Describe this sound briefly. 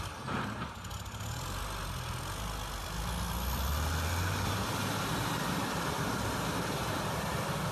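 John Deere 670CH motor grader's diesel engine running under load as it grades loose soil.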